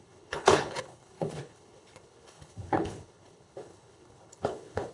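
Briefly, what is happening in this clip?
Scattered clicks and knocks of small diecast model crane jib parts being handled and set down on a workbench while the jib is taken apart.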